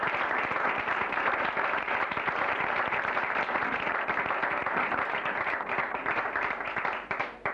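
Audience applauding, a dense patter of many hands clapping that thins into a few scattered claps near the end and then stops suddenly.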